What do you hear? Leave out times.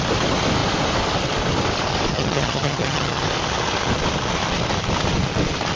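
Firecrackers packed inside a burning Ravana effigy going off in a dense, continuous barrage of loud bangs and crackles that never lets up.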